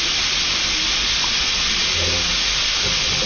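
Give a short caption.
Steady, even hiss of background recording noise, with no other sound.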